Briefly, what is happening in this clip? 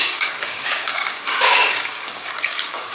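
Metal chopsticks clicking against each other and tapping on plates while picking up momos, in scattered light taps.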